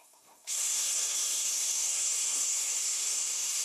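USATC S160 2-8-0 steam locomotive blowing off steam: a loud, steady hiss that starts suddenly about half a second in, with a brief low thump near the end.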